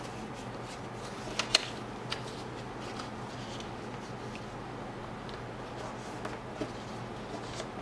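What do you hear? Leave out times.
Origami paper being folded and creased by hand on a table: scattered short crinkles and taps.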